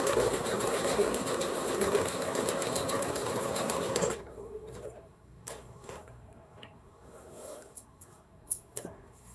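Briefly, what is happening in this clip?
Kenmore 385.19606 computerized sewing machine running at speed and sewing a zigzag stitch.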